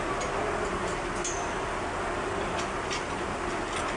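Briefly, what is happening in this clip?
Steady background rumble with a faint low hum, and a few faint clicks as the baler's mesh-wrap loading bar is handled.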